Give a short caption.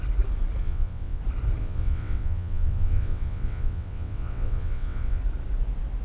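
Canoe being paddled: paddle strokes in the water and water lapping at the hull.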